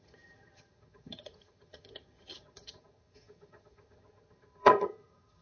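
Screw cap being turned down onto a glass TWSBI ink bottle: a run of small clicks and scrapes from the threads, then a sharp clink about four and a half seconds in with a brief ringing tone.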